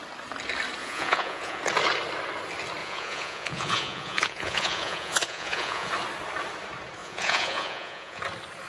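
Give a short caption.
Hockey skates scraping and carving on rink ice, with repeated sharp clacks of pucks striking sticks, goalie pads and the boards.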